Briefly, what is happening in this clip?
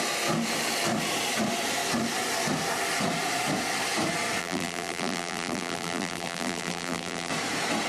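Metropolitan Railway steam tank locomotive and its wooden coaches passing slowly, with a steady steam hiss.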